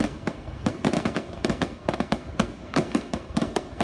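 Aerial fireworks bursting overhead in a rapid, irregular barrage of sharp bangs, several a second.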